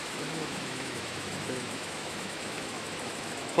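Steady outdoor background hiss, with faint voices in the distance. A man's voice cuts in briefly near the end.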